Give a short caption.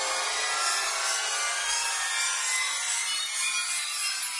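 A loud, harsh scratchy scraping noise, steady throughout, with a high, hissing edge and little bass.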